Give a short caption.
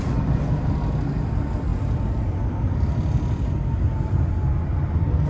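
Diesel engine of a 1996 Ford LTL9000 dump truck idling, a steady low rumble with a faint thin whine held above it.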